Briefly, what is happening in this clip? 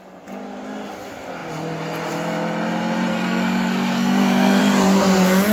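Rally car engine at high revs, approaching on a snowy gravel road.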